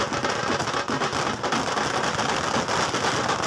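Firecrackers going off on the ground in a rapid, continuous crackle of many small bangs.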